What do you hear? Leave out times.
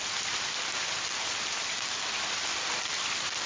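Steady rain falling on a garden pond, a dense even hiss of drops hitting the water.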